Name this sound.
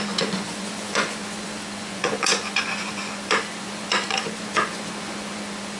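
hex key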